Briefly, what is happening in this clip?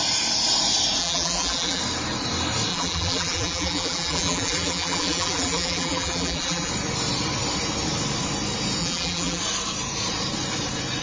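Gas welding torch hissing steadily as its flame heats and melts a seized wheel bolt with stripped threads out of a car's alloy wheel hub.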